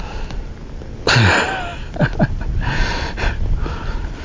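A man laughing. A loud burst falls in pitch about a second in, followed by two short chuckles and then breathy exhales.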